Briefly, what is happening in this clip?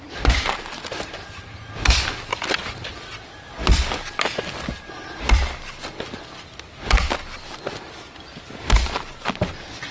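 Wood being chopped with a blade.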